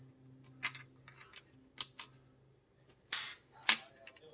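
Several sharp clicks and taps of a CPU air cooler's small mounting hardware, spacers and brackets, being set onto the mounting screws around a motherboard's CPU socket. They come irregularly, the loudest about three and a half to four seconds in, over a faint low steady hum in the first couple of seconds.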